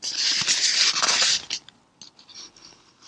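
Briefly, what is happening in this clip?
Precision hobby knife blade scratching and cutting along the seam of a polystyrene foam box. Short scratchy strokes come first.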